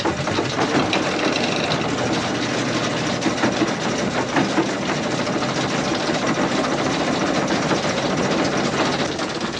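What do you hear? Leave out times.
Anchor chain running out over a yacht's anchor windlass.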